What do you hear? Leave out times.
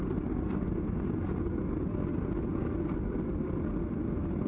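Steady low rumble inside a jet airliner's cabin as it taxis with its engines at idle.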